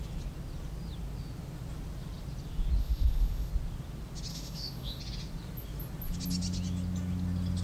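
Small birds chirping and trilling in woodland over a low rumble. There is a brief low thud about two and a half seconds in, and a steady low hum comes in about two-thirds of the way through.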